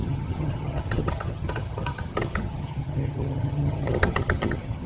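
Irregular light clicks and taps, bunched in two spells, over a steady low rumble.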